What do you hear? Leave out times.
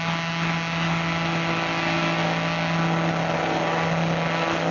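Pilatus PC-21 turboprop (Pratt & Whitney Canada PT6A engine, five-blade propeller) at takeoff power during its takeoff roll.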